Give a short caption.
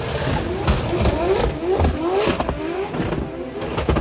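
Drift car's engine revving hard, climbing in pitch again and again with sharp spikes, as the car slides sideways round the course in tyre smoke.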